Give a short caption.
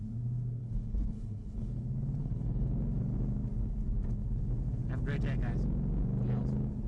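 2013 Ford Mustang Boss 302's 5.0 L V8 running under way, heard from inside the cabin, with the TracKey track calibration enabled.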